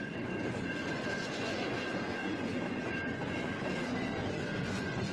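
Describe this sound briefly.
Container freight train's wagons rolling past close by, a steady rumble with the wheels clattering on the rails. A steady high-pitched tone runs over it throughout.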